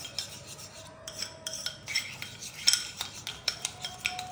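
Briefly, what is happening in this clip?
Metal spoon stirring and scraping a thick paste of talcum powder and ghee around a ceramic bowl, with irregular rasping scrapes and light clicks of the spoon against the bowl.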